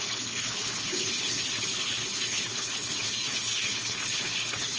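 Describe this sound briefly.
Whole chicken frying in hot oil in a pan: a steady sizzle.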